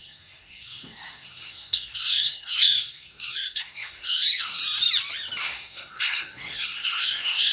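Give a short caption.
Many small birds chirping and squawking in a busy chorus of high calls, with rapid trilled runs.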